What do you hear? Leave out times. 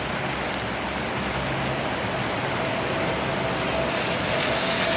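Steady rain falling on grass and leaves, an even hiss with scattered drop ticks and a low rumble underneath.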